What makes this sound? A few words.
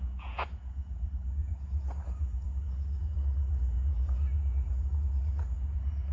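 radio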